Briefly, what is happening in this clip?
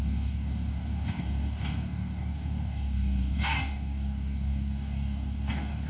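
Caterpillar MS180 hydraulic excavator's diesel engine running steadily, its load rising and falling as the boom and bucket work the soil.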